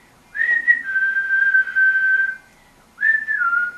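A person whistling a short tune: a brief higher note steps down into a long held note. After a pause a second note slides down in pitch.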